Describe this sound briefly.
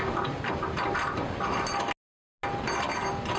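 Thumb screw being turned by hand into a meat grinder to clamp its stainless steel head.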